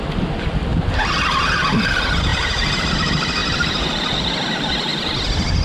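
Wind buffeting the microphone, with a higher, fairly steady sound coming in suddenly about a second in and fading near the end.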